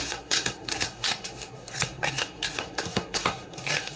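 A deck of oracle cards being shuffled by hand: a quick, irregular run of soft card clicks and slaps, several a second.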